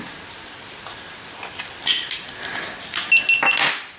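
GoPro Hero3+ camera beeping as it is accidentally switched on: one short high beep about three seconds in, among light plastic handling clicks.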